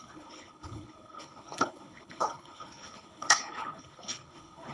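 A hand mixing raw mutton pieces in a wet green marinade in a stainless steel bowl. About five sharp, wet clicks and slaps come at uneven intervals.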